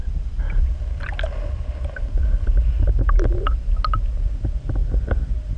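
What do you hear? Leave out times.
Muffled low rumble of shallow seawater surging, heard underwater.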